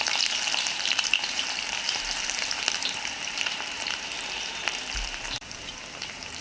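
Chopped onions frying in very hot mustard oil in a kadai on full heat: a steady, loud sizzle with scattered spattering pops. The sizzle eases slowly and drops to a quieter level for about the last second.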